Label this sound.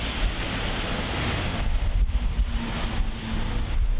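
wind and rain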